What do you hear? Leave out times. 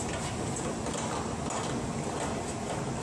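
Scattered light clicks and ticks from a hand screwdriver driving screws into a car's plastic lower radiator splash shield, over steady low room noise.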